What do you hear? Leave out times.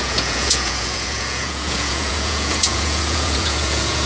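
Ford dump truck's diesel engine heard from inside the cab while driving: a steady low rumble with occasional sharp clicks.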